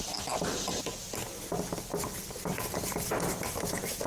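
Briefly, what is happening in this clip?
Rapid small clicks, taps and light scrapes of hands fitting parts and wires back onto the small brushed electric motor of an oil change pump.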